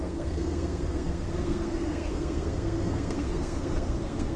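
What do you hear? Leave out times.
Steady engine and road rumble inside a moving long-distance coach, with a constant low drone.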